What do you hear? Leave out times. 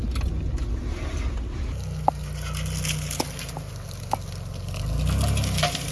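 Pickup truck engine running as the truck drives slowly off-road.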